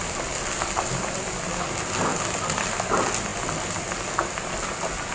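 Broth boiling in a wok: a steady bubbling hiss with scattered faint pops.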